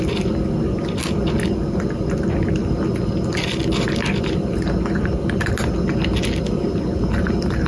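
A cat chewing dry kibble from a bowl: faint, irregular crunches, with a sharper click about a second in and a louder one past the middle.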